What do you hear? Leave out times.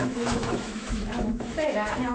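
Voices talking, with scrapes and knocks from cavers moving through a narrow rock passage.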